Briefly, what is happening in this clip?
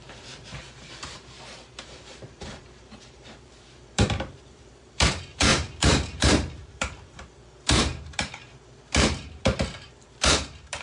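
Bissell handheld vacuum cleaner being smashed apart.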